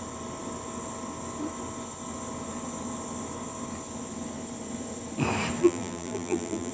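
Steady, high-pitched chorus of night insects. About five seconds in there is a short flurry of scuffs and knocks, the loudest a sharp knock: a chihuahua scrambling and pouncing on wooden deck boards.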